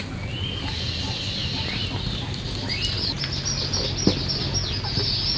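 Small birds chirping in quick, high, falling calls, growing busier from about three seconds in, over a steady low background hum; a single sharp knock about four seconds in.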